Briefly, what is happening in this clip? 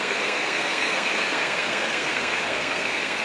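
Heavy rain and strong storm wind making a steady rushing noise.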